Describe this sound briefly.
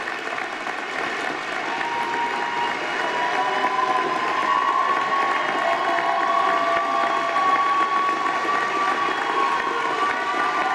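A large audience applauding at length.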